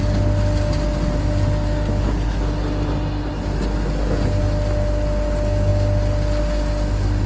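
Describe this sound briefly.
Vacuum running steadily through a wide flexible hose: a constant hum with an even hiss over it.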